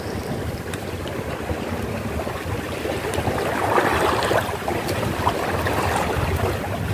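Steady wind buffeting the microphone, over the wash of choppy sea water.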